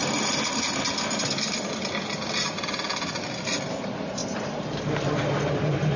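Chain hoist and its hanging chains rattling in a fast, dense clicking as a truck axle housing is lowered onto a stand. The rattle dies away about three and a half seconds in, and a low engine hum builds near the end.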